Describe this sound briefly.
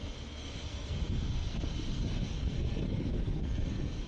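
Finnish VR double-decker intercity train rolling slowly past along the platform with a steady low rumble.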